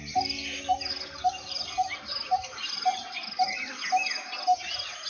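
Coppersmith barbet calling its metronomic 'tuk tuk tuk', a single note repeated evenly about twice a second.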